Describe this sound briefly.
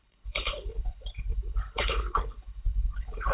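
A few quiet, sharp clicks of a computer mouse.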